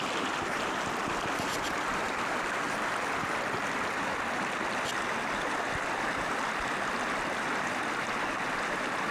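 Small mountain stream, running high with snowmelt, rushing steadily over shallow gravel and rocks.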